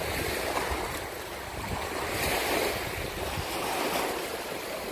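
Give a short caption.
Small waves washing up on a sandy beach in irregular surges, with wind buffeting the microphone.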